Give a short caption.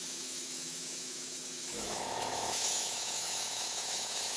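Everlast PowerPlasma 60 plasma cutter's machine torch cutting sheet metal on a CNC table: a steady hiss of air and arc, with a few brief breaks as the cut stops and restarts.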